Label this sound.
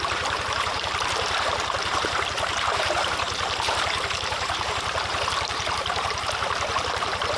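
stream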